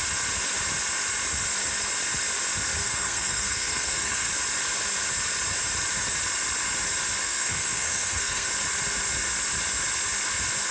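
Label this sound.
bench grinder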